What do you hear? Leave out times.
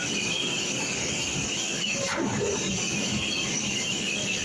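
Fully loaded Hino truck's diesel engine running steadily as the truck creeps through a narrow cut.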